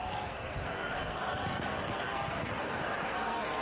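Steady stadium crowd noise and field ambience picked up by the broadcast's field microphones during a football play, a low even wash with faint distant voices and no commentary.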